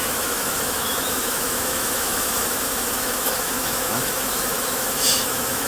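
Honeybee colony buzzing steadily on the combs of an opened hive, a low even hum.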